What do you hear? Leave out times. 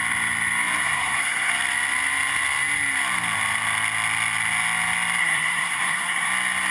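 Classic racing sidecar outfit's engine running hard on board.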